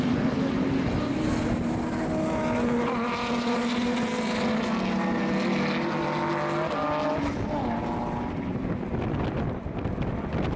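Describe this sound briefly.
Race car engines running hard as several sports and GT cars pass one after another through a corner. Engine pitch steps up and down repeatedly as they brake, change gear and accelerate.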